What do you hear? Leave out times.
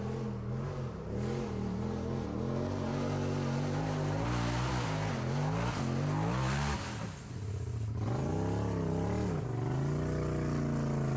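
A side-by-side UTV's engine running loud under heavy throttle, its pitch rising and falling again and again as the gas is worked.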